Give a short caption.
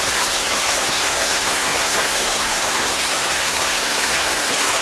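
Water of a small river spilling over a low rocky ledge and churning below: a steady, hissing rush of splashing water, mostly high-pitched with little low rumble.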